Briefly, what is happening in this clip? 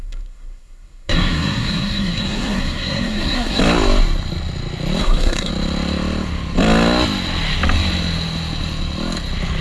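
Yamaha YZ250F dirt bike's single-cylinder four-stroke engine revving up and down as it is ridden, its pitch rising and falling again and again.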